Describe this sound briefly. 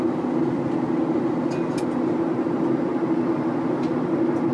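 Steady drone of an airliner's jet engines and rushing air, heard inside the passenger cabin in flight, with a few brief clicks.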